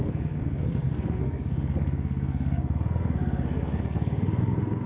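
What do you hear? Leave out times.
Bajaj Pulsar NS200's single-cylinder engine running steadily under way, heard from the rider's position with road and wind noise.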